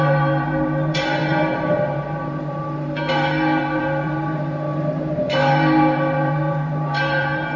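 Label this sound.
church bell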